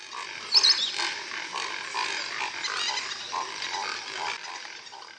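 A chorus of wild animal calls over a dense high-pitched background hum of calls, with repeated short calls and a high chirp about a second in, fading out near the end.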